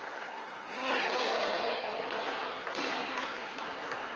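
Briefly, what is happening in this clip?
Table tennis rally.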